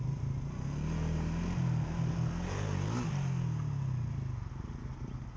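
A Yamaha scooter's engine runs at road speed with wind and road rush, heard from the rider's position. About two and a half seconds in, a passing vehicle's engine sweeps up and then down in pitch. Near the end the engine note and overall level drop as the scooter slows down.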